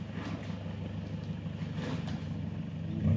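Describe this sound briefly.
A Toyota Hilux's engine running steadily at low revs as the four-wheel drive creeps down a steep bank into a muddy pit.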